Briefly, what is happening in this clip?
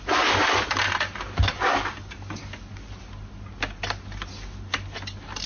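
Hard plastic handling noise from a BB target frame: scattered clicks and taps.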